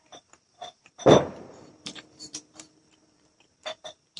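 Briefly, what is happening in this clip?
Close-up eating sounds: a run of small sharp clicks and smacks from mouth and fingers working the food.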